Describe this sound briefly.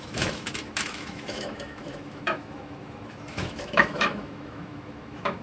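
Budgerigars chirping and squawking in short calls, mixed with wing flutters and taps as they move about and land on a wooden perch.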